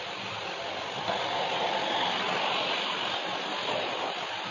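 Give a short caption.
Panasonic canister vacuum cleaner running steadily.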